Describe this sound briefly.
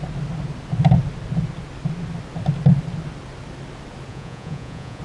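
Four short knocks of hard plastic as a catfish is handled onto a plastic fish-measuring board in a kayak.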